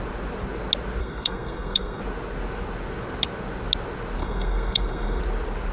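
Computer mouse button clicking: seven sharp single clicks at uneven intervals, half a second to a second and a half apart, over a faint steady hiss.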